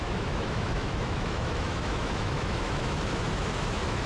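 Steady rushing of the flood-swollen Parvati River, a fast muddy torrent in spate, running unbroken.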